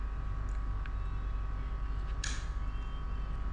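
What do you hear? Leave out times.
Steady background hum.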